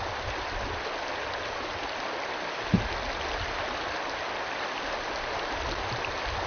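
Stream water running steadily, with one brief low thump a little over two and a half seconds in.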